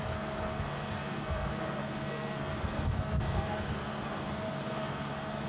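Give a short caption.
Muddy floodwater of the swollen river rushing steadily, with the steady hum of a wheeled hydraulic excavator's diesel engine running, some of its tones dropping out and returning as the engine speed shifts.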